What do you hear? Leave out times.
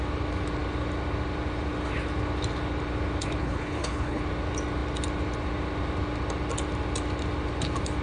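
Scattered small metallic clicks and taps as a copier bypass-tray roller assembly is handled and a C-clip is pried at on its shaft with a small flathead screwdriver.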